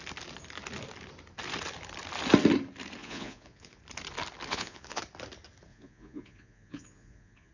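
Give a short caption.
Plastic wrapping crinkling and rustling as mixer grinder jars and parts are handled out of their packaging, with a few light clinks of stainless steel.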